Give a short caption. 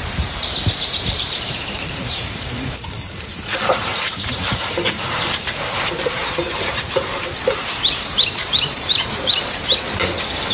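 Birds chirping in repeated quick runs of high notes that come and go several times over a steady outdoor background.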